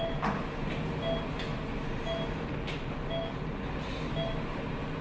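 Operating-room patient monitor beeping steadily about once a second, a short two-pitched beep that follows the heartbeat, over steady room hum. A few faint clicks from surgical instruments are mixed in.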